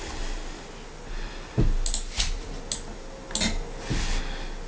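Clicking at a computer desk: a soft low knock a little under two seconds in, then about five short, sharp clicks over the next two seconds.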